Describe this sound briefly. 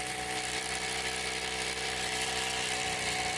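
Ridgid Octane cordless hammer drill running in hammer-drill mode, a long masonry bit boring into cured concrete. It runs steadily.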